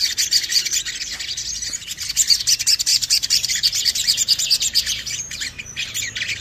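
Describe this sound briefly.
Male olive-backed sunbird (sogon) singing long runs of rapid, high-pitched twittering trills with short breaks.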